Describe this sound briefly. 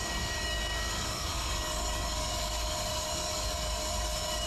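LNG dispenser filling a truck's tank: liquefied natural gas flowing under pump pressure through the insulated filling hose, a steady rushing noise with a faint even whine and a low rumble.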